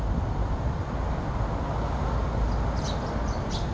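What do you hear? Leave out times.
A flock of Eurasian tree sparrows giving scattered short chirps over a steady low rumble.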